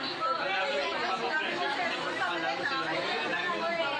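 Several people talking over one another at once: steady overlapping chatter of many voices.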